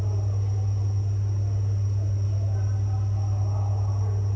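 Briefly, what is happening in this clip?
A steady low hum at an even level.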